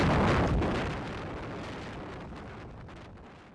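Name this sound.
wind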